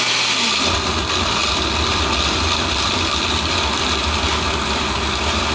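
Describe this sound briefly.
Oster countertop blender running at full speed, grinding a thick mixture with a little water.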